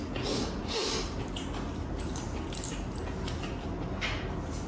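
A man's heavy breathing from chilli burn: sharp breathy puffs out through the mouth. Two loud ones come about half a second apart near the start, then a few fainter ones.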